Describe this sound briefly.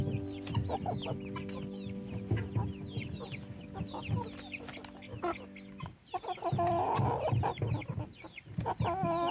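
A flock of chickens clucking and calling, with many short, quick high calls over lower clucks.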